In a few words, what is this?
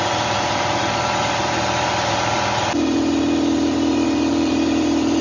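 air compressor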